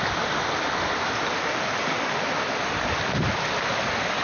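Floodwater rushing over a road in a steady, even wash of noise. A single brief thump about three seconds in.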